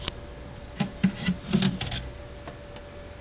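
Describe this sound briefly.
Handling noise.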